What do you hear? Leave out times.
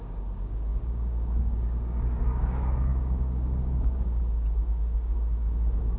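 Turbocharged Mazda MX-5 engine heard from inside the cabin while driving, with a steady low road rumble.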